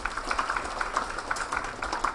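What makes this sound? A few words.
applause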